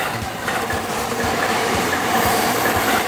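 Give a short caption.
JR E257 series electric multiple unit passing close by, its wheels knocking in a regular rhythm over the rail joints beneath the rumble of the cars.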